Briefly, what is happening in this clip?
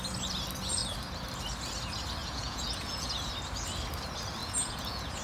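Small birds chirping and twittering continuously over a steady outdoor background rumble, with a few brief louder ticks.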